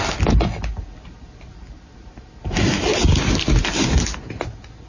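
Clear plastic cover film on a diamond painting canvas crinkling and rustling as the canvas is handled, with a few knocks. It comes in two stretches: through the first second, then again from near the three-second mark for about a second and a half.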